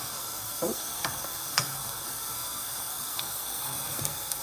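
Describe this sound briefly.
Water boiling in a shallow pan on a gas hob with a steady hiss, while a large crab is pushed down into it.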